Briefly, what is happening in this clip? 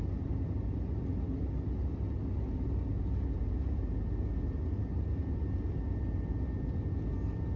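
Cabin noise of an Airbus A320neo rolling on the runway: a steady low rumble of the engines and airframe, with a faint steady high whine.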